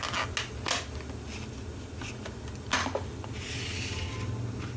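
Clear plastic clamshell egg carton being handled: a quick run of crinkles and clicks in the first second, then a sharp snap about three seconds in as the lid pops open.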